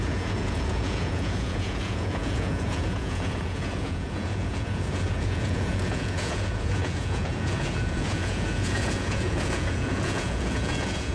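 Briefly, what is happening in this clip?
EMD SD40-2 locomotive's air horn blowing for the crossing.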